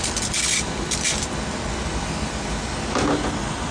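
Hand-pumped compression sprayer misting succulent leaves: a few short hissing spurts in the first second and a half, and a fainter spurt about three seconds in.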